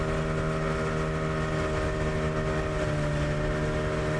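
Outboard motor of an inflatable dinghy running at a steady cruising speed, one even engine tone, with wind rumbling on the microphone.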